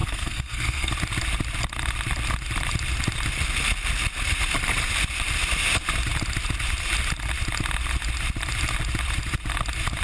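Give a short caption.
Bass Tracker TX17 aluminum boat running across choppy water: a steady deep rumble of wind on the bow microphone and water rushing along the hull, with the outboard motor running under it.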